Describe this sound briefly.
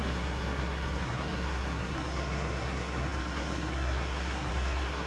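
Mahindra tractor's diesel engine running as it drives and works its front-loader grapple.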